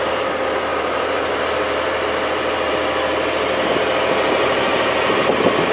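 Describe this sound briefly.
E001 series TRAIN SUITE Shiki-shima hybrid train moving off slowly in DC mode.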